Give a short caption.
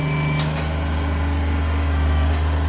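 Kubota BX23S compact tractor's three-cylinder diesel running steadily under working load, its note dipping and rising a little as the loader and grapple work.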